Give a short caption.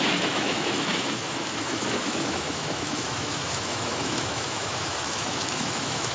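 Steady, even hiss like falling rain.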